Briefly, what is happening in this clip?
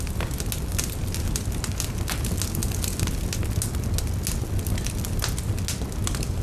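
Wood fire burning with irregular sharp crackles and pops over a steady low rumble of flame.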